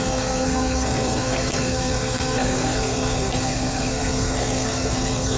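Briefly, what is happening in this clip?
Steady low hum with a few single sharp clicks from computer keyboard keys.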